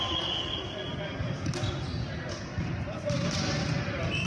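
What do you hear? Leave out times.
Volleyball game in a large echoing gym: players' voices calling and talking indistinctly, with sharp smacks of the volleyball being hit or bounced and short high squeaks of sneakers on the hardwood floor.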